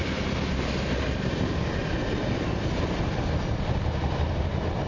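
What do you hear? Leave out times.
Freight train of oil tank cars rolling past the crossing close by, a steady loud rumble and rattle of wheels on rail with occasional sharp clanks.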